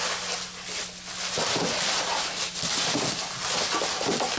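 Cardboard packing pieces and crumpled packing paper being pulled out of a cardboard shipping box, rustling, crackling and scraping against the box. It is busiest from about one and a half seconds in.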